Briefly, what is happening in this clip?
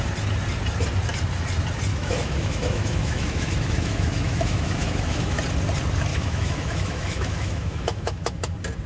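Steady street traffic noise.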